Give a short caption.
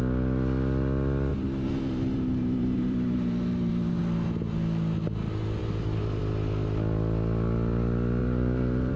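Yamaha MT-125's single-cylinder four-stroke engine under way, heard from the rider's position. Its pitch climbs and sags slowly with the throttle and jumps abruptly several times at gear changes, over steady road and wind noise.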